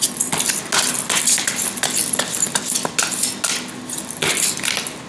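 A deck of oracle cards being shuffled by hand: an irregular run of short, crisp card clicks and slaps, several a second.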